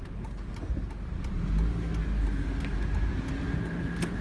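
A car's engine running with a steady low rumble and a few faint clicks.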